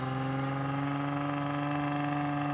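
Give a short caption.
Off-road Nissan 4x4's engine held at steady high revs as it crawls up a near-vertical dirt climb.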